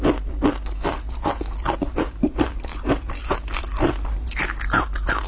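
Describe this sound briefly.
Ice coated in matcha powder being bitten and chewed close to the microphone: a dense, continuous run of crunches as the ice cracks and is ground between the teeth.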